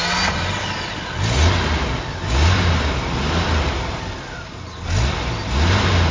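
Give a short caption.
A car engine being started again and again, as separate takes.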